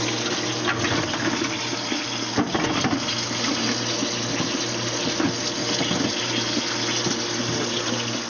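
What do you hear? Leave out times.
Vintage KitchenAid Superba 21 dishwasher running with its door open: the wash pump motor hums steadily while its spray throws water, splashing.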